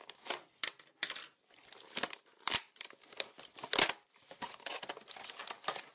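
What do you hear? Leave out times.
Cardboard and clear plastic calculator packaging being pried and pulled open by hand.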